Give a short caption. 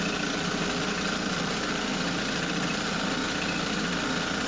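Several small school-made model steam engines running together: a steady, dense mechanical running noise with one constant higher tone held above it.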